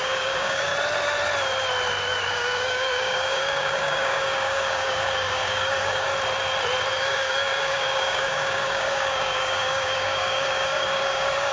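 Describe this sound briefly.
A few short clicks and knocks.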